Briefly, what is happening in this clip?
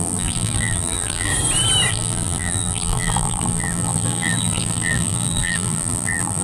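Swamp ambience: a steady high-pitched insect chorus throughout. Over it a bird calls.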